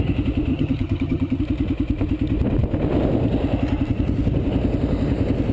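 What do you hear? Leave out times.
Dirt-bike engines idling and running at low revs, a steady low engine sound.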